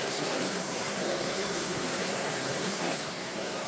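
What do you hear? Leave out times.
Oxy-fuel heating torch flame burning with a loud, steady rush as it heats bent steel square tubing red hot for straightening.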